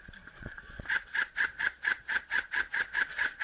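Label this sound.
clicks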